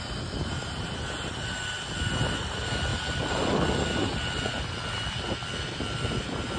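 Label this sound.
machine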